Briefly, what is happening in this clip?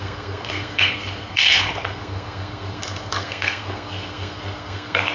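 Large plastic building blocks clicking and knocking as they are handled and pressed together.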